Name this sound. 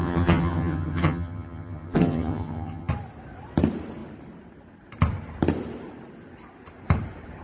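fireworks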